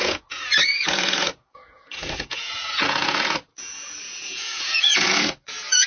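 Cordless impact driver driving screws into a laminate-faced board, its motor and hammering action running in several short bursts with pauses between.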